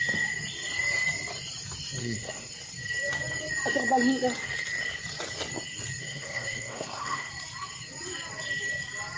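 Steady high-pitched drone of night insects, with the wood fire in the pit crackling now and then and low voices talking at times.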